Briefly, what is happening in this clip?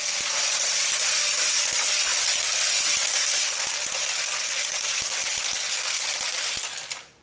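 Small electric motor of a remote-control toy whirring steadily.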